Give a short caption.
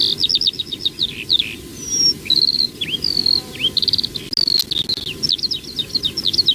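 Small birds chirping and twittering in quick, varied high chirps, trills and short falling whistles, with a steady low hiss underneath.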